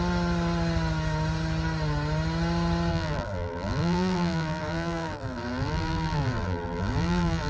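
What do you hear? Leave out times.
Two-stroke chainsaw running at full throttle while cutting into the trunk of a large tree. Its pitch drops sharply again and again as the chain bogs down in the wood, and climbs back each time.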